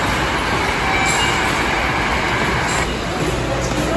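Steady low rumble and hiss of a railway station concourse with a train running nearby, cutting in abruptly a fraction of a second in.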